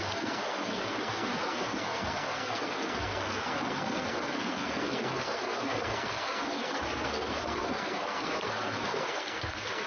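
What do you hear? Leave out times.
Shallow stream running over rocks, a steady trickling and gurgling of water.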